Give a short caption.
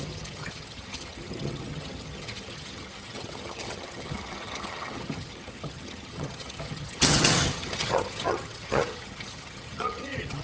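Steady rain falling.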